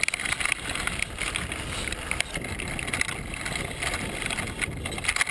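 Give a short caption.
Downhill mountain bike rolling fast over a loose gravel trail, heard through a bike-mounted GoPro: steady wind rush and rumble on the microphone with constant crunching and rattling of tyres and bike over stones.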